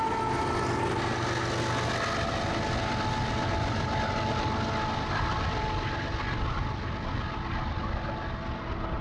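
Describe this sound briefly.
BNSF freight train rolling past, its wheels clicking rhythmically over the rail joints.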